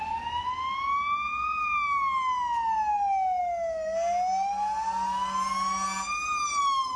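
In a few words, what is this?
fire engine siren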